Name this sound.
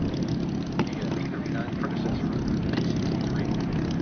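propeller aircraft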